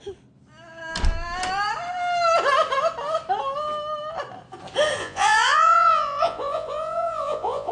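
A woman wailing and sobbing in long, drawn-out cries that slide up and down in pitch, with a dull thump about a second in.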